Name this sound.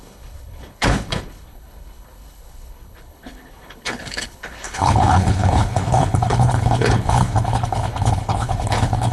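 car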